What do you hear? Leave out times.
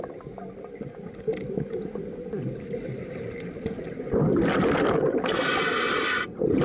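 Scuba diver breathing through a regulator underwater.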